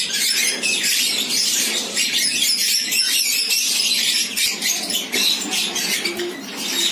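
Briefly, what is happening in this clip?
A flock of caged lovebirds chattering: a dense, unbroken stream of shrill chirps and squeaks from many birds at once.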